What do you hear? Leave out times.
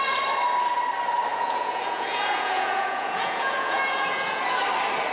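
Volleyball players' voices calling and cheering, echoing in a gymnasium between rallies, with a volleyball bounced a few times on the hardwood floor.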